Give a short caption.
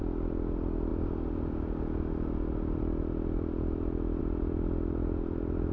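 Motorcycle engine running while riding at speed, with a strong low rumble underneath.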